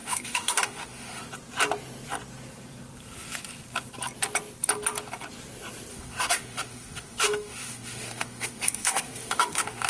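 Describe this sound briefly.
Wrenches clinking and scraping against the metal fittings of a turbo oil drain line as they are tightened, in irregular clusters of short clicks, over a steady low hum.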